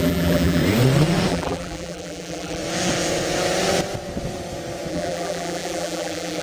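Quadcopter's electric motors and propellers buzzing in flight. The pitch rises about half a second in, then settles into a steady, slightly wavering hum.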